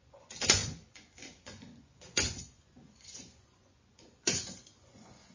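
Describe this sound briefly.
Light, irregular metallic clicks and scrapes of a screwdriver working the terminal screws of wiring devices and their metal mounting straps being handled, with a few sharper clinks.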